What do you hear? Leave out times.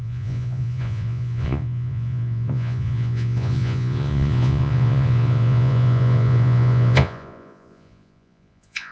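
Bathroom exhaust fan running with a steady hum and whir that grows louder.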